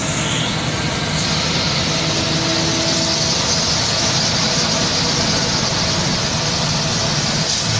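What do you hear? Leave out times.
Bus engine running steadily, heard from inside the cabin.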